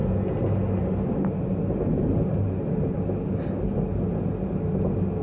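T2 tram running steadily, heard from inside the car: a continuous rumble of wheels on rail with a low, steady motor hum.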